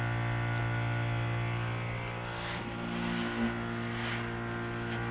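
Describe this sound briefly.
Reciprocating Climatuff compressor of a 1998 Trane XL1800 5-ton heat pump running in its defrost cycle: a loud, steady hum with many overtones.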